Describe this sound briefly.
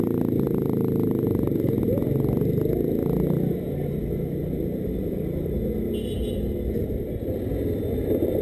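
250 cc motorcycle engine running at low speed as the bike rolls through town traffic, heard from a camera mounted on the bike, with rumbling noise on the microphone.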